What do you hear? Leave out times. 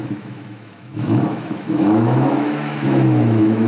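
BMW 318i's four-cylinder petrol engine revved repeatedly while standing still, through a mariani sport exhaust system: a run of throttle blips.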